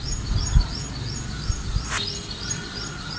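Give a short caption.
Birds chirping in quick, repeated trains of short high notes, over a steady outdoor background.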